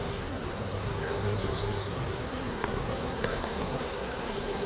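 Honey bees from a swarm humming steadily as a mass of bees crawls over and around freshly built wax comb.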